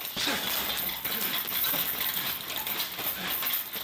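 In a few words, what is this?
medicine ball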